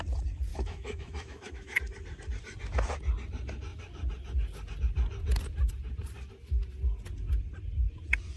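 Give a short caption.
A dog panting steadily, with scattered light clicks and scratches.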